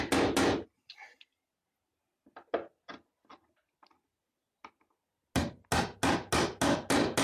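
Hammer tapping a flathead screwdriver to chip old paint out of the screw slots on a sash-window pulley: quick runs of sharp taps, about four or five a second, then fainter scraping clicks for a few seconds before another run of taps.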